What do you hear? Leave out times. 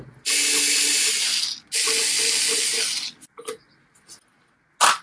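A run of furniture-restoration sounds.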